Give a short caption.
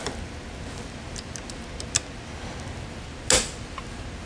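Steel parts of an MG08 Maxim gun lock clicking and snapping as the lock is worked by hand.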